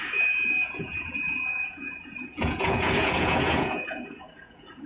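A bucketload of wet earth and rocks dumped from a Volvo excavator into the steel body of a Volvo 460 tipper truck: a loud rushing crash lasting about a second and a half, a little past halfway. It is preceded by a steady high-pitched tone that stops just before the crash.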